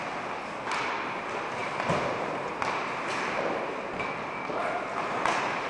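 Ice hockey play: skate blades scraping and hissing on the ice, with several sharp knocks of sticks and pucks, the first about half a second in and the loudest about five seconds in.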